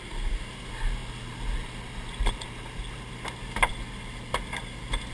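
Sportfishing boat's engine humming steadily with low rumble. Several sharp knocks and clicks of handling on deck come in the second half.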